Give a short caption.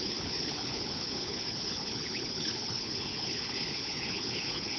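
Steady high-pitched insect drone, with short bird chirps here and there, over low steady background noise.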